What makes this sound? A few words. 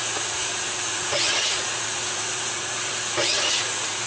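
miter saw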